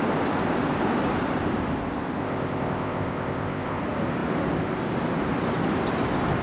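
Steady noise of road traffic on a busy multi-lane street, mixed with wind rushing over the microphone.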